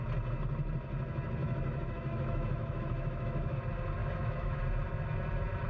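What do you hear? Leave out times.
Honda Pioneer 700-4 side-by-side's single-cylinder engine running steadily under way, its pitch rising and falling a little with speed. Tyres crunch over loose gravel underneath.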